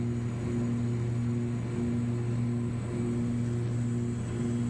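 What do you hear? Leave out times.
Cabin drone of a light airplane's engine and propeller in flight, steady and loud.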